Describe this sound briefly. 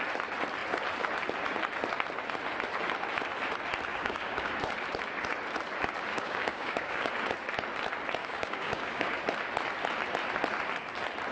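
Audience applauding: sustained clapping from a room full of people, some of them standing.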